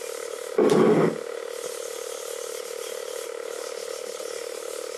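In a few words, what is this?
hum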